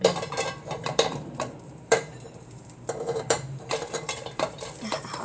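Stainless mesh strainer knocking and clinking against the rim of a cooking pot as drained, part-cooked rice is shaken out of it: a string of irregular metallic taps.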